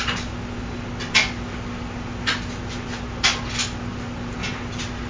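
A steady low hum with a few soft, sharp clicks about once a second.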